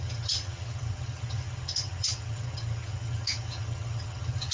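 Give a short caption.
A handful of short, sharp plastic clicks and taps at irregular intervals, from a small plastic ninja action figure and its tiny sword being handled, as the sword is pushed into the figure's hand that will not hold it.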